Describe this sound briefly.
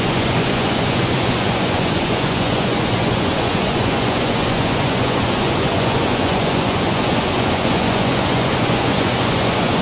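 Steady, unchanging rushing noise, an even hiss spread from deep to high pitches with no tones or rhythm in it.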